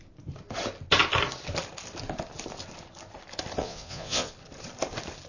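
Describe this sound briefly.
Plastic shrink-wrap crinkling and tearing as it is stripped off a cardboard box of baseball cards, in a run of uneven crackles and rustles.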